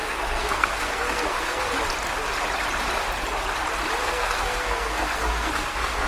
Sound of river Alzette in a concrete canal, near Rue Léon Metz
(Sony PCM D50, Primo EM272)
Canton Esch-sur-Alzette, Lëtzebuerg, 11 May